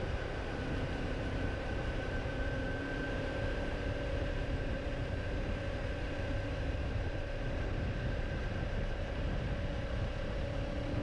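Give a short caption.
Kawasaki Ninja 250 motorcycle riding at a steady speed: a continuous low rumble of wind and road noise with a steady engine drone underneath and no sharp changes in revs.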